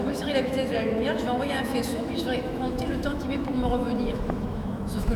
L'Observatoire, Nice, France - Observatoire talk (excerpt)
A short excerpt from a tour about the observatory, taken from inside the observatory. Unfortunately the sound of the roof opening did not record very well so is not included, but in this recording you can hear the echoes of the guide's voice.
28 April 2014